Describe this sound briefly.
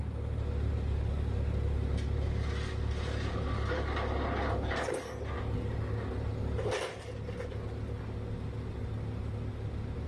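Diesel engine of a crane truck running steadily with a low rumble while a mini excavator is loaded onto its tilted bed.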